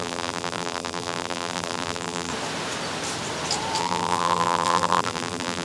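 Outdoor ambience with a steady hiss; a hen gives one drawn-out call lasting about a second and a half, starting about three and a half seconds in.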